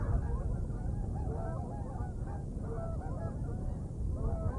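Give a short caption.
Sandhill cranes calling.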